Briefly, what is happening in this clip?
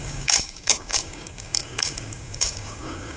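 Sharp metallic clicks and clacks from working the action of a 1925 Winchester 16-gauge shotgun, about seven in all.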